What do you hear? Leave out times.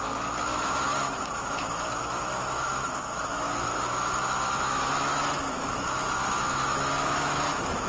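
Motorcycle engine running at road speed, with wind rushing over the microphone.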